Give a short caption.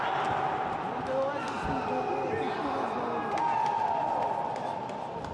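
Men's voices calling and talking in an arena between rounds.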